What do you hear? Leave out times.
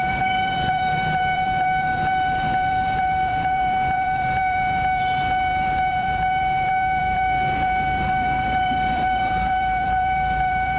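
Electric commuter train running along the line with a low rumble, under a steady high tone held throughout.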